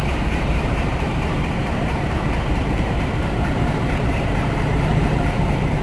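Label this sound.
diesel locomotive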